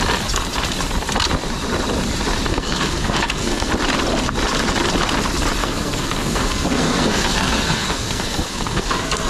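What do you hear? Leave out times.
Mountain bike descending a dirt trail: tyres rolling and skittering over dirt and rocks, the bike rattling over bumps, with wind rushing on the body-mounted camera's microphone.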